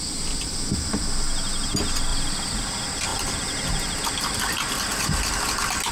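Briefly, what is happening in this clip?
Insects trilling steadily outside, with small clicks and knocks as a milk carton and a glass are handled on a wooden table.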